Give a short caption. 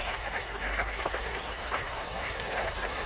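A flock of ducks quacking and calling over one another, many short calls overlapping, as the birds crowd in to be fed bread.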